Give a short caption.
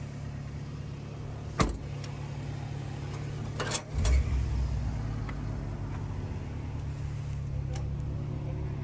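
Subaru Sambar truck's small 660 cc four-cylinder engine idling steadily, with scattered clicks and knocks from the cab's seat, latches and trim being handled.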